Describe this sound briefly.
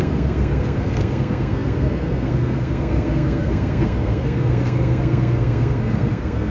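Scania K400IB coach's rear-mounted engine heard from inside the passenger cabin while under way.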